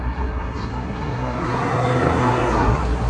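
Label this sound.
car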